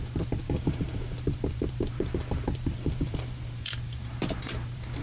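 Soft, quick taps of a small ink cube being dabbed onto a clear rubber stamp to ink it, several a second, thinning out after about three seconds, with a couple of sharper clicks near the end.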